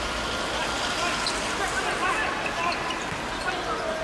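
Distant players' voices calling out across an outdoor football pitch over a steady background noise, with one sharp thump a little after three seconds in.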